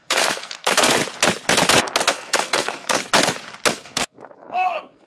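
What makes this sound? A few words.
rifle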